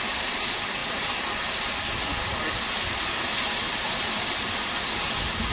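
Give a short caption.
LMS Fowler 4F 0-6-0 steam locomotive standing with a steady hiss of steam.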